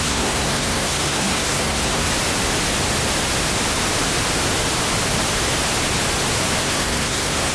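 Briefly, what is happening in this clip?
Loud, steady white-noise hiss like TV static.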